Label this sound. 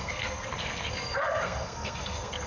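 outdoor ambience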